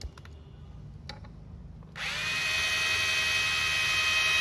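A few faint handling clicks, then about two seconds in a Makita DHR171 18V cordless rotary hammer starts and runs steadily with a high whine, driving a self-drilling screw through galvanized steel box section with a nut-setter bit.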